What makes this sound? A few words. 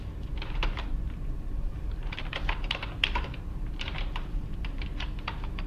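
keyboard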